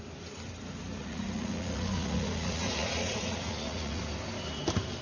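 A motor vehicle passing close by: its engine hum swells over the first few seconds and then fades. A couple of sharp clicks come about five seconds in.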